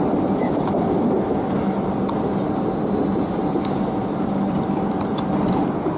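Class 333 electric multiple unit standing at a station platform, its equipment giving a steady low hum with a few faint clicks.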